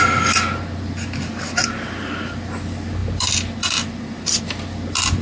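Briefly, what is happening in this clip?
Scattered light clicks and clacks as small plastic model parts and their holding clips are handled and pulled off a painting stand.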